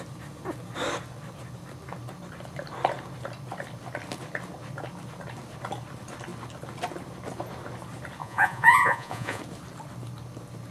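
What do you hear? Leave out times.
Two-week-old Boxer puppies playing, giving scattered short squeaks and whimpers.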